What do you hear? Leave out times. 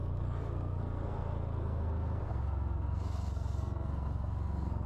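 Honda Crosstourer's V4 motorcycle engine running steadily at low city speed, heard from the bike itself.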